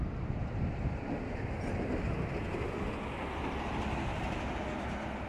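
Container ship passing close by: a steady low rumble from the ship with the rush of water along its hull, swelling a little midway.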